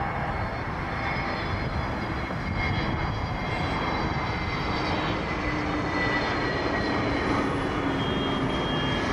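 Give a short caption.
Jet airliner engines on an Airbus A320 at takeoff power, a steady low rumble as it rolls down the wet runway and climbs away.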